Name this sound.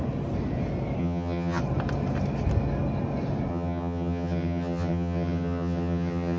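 store ambience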